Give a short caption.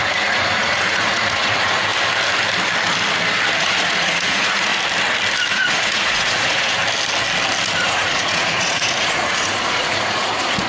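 Model trains running on a model railway layout: the steady whirr of their small electric motors and the clatter of wheels over the track.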